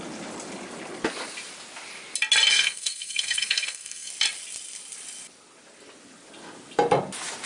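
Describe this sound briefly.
A knife cutting an onion on a wooden board.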